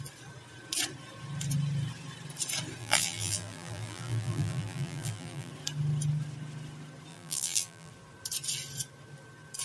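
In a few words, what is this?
metal frame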